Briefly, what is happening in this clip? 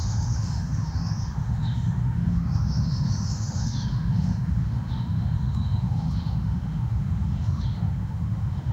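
Birds chirping in short, repeated calls over a steady low rumble of outdoor background noise.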